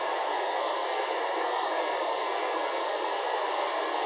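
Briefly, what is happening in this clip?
Amateur radio FM receiver tuned to the SO-50 satellite downlink, giving a steady radio hiss with no voice coming through.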